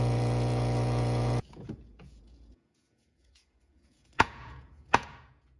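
Espresso machine's vibratory pump humming steadily as the shot pulls, cutting off abruptly about a second in. Then a stainless portafilter is knocked face down on a wooden countertop three times, sharp knocks a little under a second apart, to knock out the spent coffee puck.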